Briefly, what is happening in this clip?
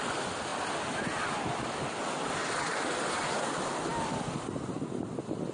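Small waves washing and lapping at the shoreline in shallow water, with wind buffeting the microphone.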